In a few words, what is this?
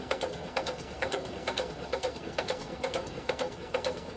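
boat engine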